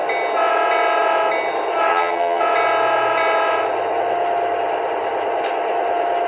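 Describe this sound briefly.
Diesel switcher sounds from the DCC sound decoder of an Athearn Genesis MP15 model locomotive, played through a Scale Sound Systems replacement speaker.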